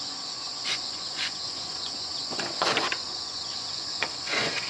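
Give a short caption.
Steady high-pitched insect chorus, with scattered light clicks and knocks of bamboo strips and poles being set down and tapped against each other and a concrete floor.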